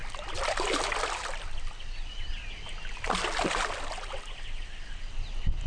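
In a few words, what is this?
water splashing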